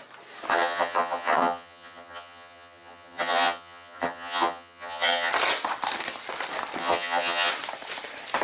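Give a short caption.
Cardboard hockey card boxes being opened and handled.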